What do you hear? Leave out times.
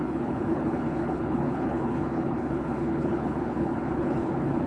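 Steady cabin drone of a Boeing 757-200 in flight, the hum of its Rolls-Royce RB211 engines mixed with airflow noise. A few faint clicks sound over it.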